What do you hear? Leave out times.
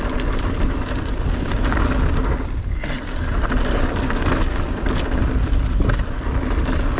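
Mountain bike rolling fast down a dirt trail: tyres on dirt with the bike rattling over bumps, and wind buffeting the camera microphone as a constant low rumble.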